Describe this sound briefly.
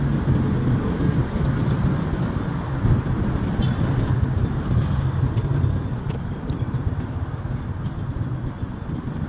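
Motorcycle engine running while riding in city traffic, with the noise of surrounding cars and trucks.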